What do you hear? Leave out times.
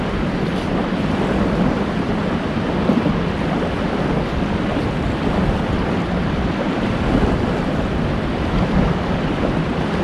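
Steady outdoor wind rushing and buffeting the microphone, an even hiss with a rumbling low end and no distinct events.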